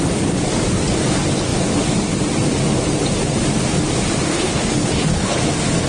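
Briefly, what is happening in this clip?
Small waterfall and fast-flowing stream: water pouring over rocks and churning in the pool and bed below, a loud, steady rush.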